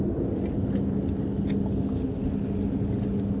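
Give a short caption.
Steady low motor hum with a constant rumble underneath, unchanging throughout, with a few faint ticks.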